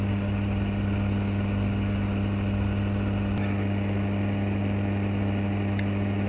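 Hot-air rework station blowing steadily on a surface-mount CPU chip to melt its solder for removal, a constant low hum from its blower, with a couple of faint ticks.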